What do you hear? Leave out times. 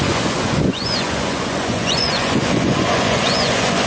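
Surf washing against the rocks below, with wind on the microphone, fills the sound steadily.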